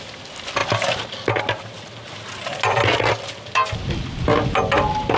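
Food being stirred in a cooking pot with some sizzling, and a few sharp clinks of the spoon against the pot.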